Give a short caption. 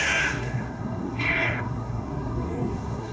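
A crow cawing three harsh times in quick succession.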